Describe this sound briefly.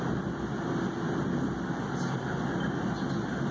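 MBTA Red Line 1900-series subway car heard from inside while running through a tunnel: a steady rumble of wheels and running gear, with a faint on-and-off hum.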